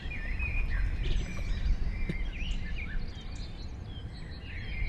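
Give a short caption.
Birds chirping, many short high calls one after another over a steady low rumble.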